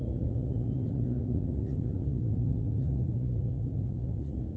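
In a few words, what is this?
boat motor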